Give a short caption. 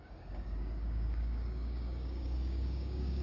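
LiAZ-5292.65-03 city bus pulling away from a stop.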